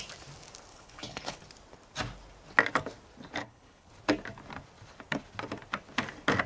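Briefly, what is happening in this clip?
Water poured from a plastic jerrycan into a cooking pot.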